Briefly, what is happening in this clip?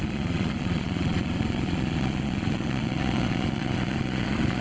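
Small motor vehicles moving at a steady low speed: a 1984 Honda Z50 minibike's 49cc four-stroke single-cylinder engine together with the engine of the vehicle pacing it. The engine note holds a steady, unchanging pitch.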